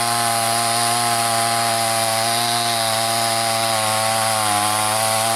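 Soyuz semi-professional two-stroke chainsaw with a 40 cm bar running at high revs while ripping lengthwise down into an upright log section. The engine note holds steady, then sags briefly under load about three and a half to four and a half seconds in before recovering.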